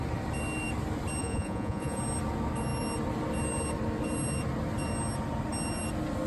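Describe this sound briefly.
Concrete mixer truck's diesel engine running steadily, with a reversing alarm beeping at an even pace over it.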